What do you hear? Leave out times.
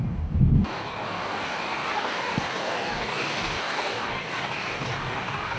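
Mercedes GLK 250 BlueTEC SUV on a muddy dirt track. It starts with a low rumble and wind buffeting.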